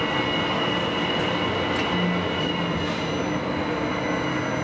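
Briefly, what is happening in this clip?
Tram running on rails through a concrete tunnel.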